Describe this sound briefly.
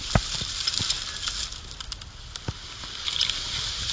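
Footsteps crunching through snow in boots fitted with ice cleats, with dry twigs and branches snapping and scraping past, giving a run of sharp crackles.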